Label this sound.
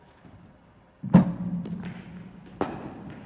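cricket bat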